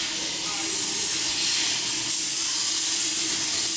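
Steam hissing steadily from the 15-inch gauge steam locomotive Northern Rock, a loud, even hiss that swells slightly a couple of times, with a faint low hum beneath it.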